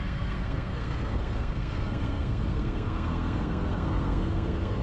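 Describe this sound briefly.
Kawasaki KLX230 single-cylinder four-stroke engine running under way, its pitch climbing again and again as it accelerates through the gears. Steady road and wind noise sits under it.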